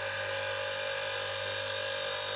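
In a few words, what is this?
bench grinder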